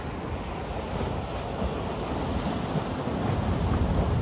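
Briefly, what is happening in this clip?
Wind buffeting the microphone and water rushing and splashing past a boat under way.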